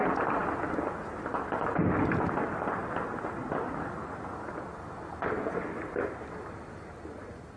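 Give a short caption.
Gunfire in a built-up area: single shots and short ragged bursts, each trailing off in echo.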